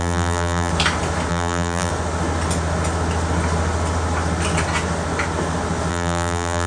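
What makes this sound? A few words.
air rifle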